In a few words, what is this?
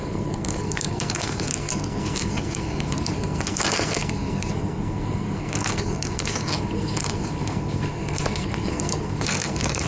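cellophane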